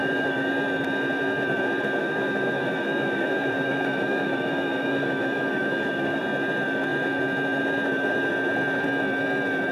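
Pratt & Whitney J57 turbojet running steadily on a test stand after start-up: a loud rushing noise with a steady high-pitched whine and several fixed tones, holding an even speed.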